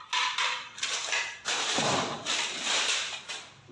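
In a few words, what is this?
plates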